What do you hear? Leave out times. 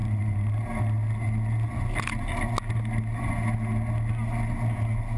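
Nissan Xterra's engine running under load in a low gear as it crawls up a rocky dirt hill-climb trail.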